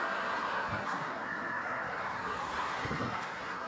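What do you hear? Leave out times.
Road traffic on a multi-lane main road: cars passing with a steady rush of tyre and engine noise.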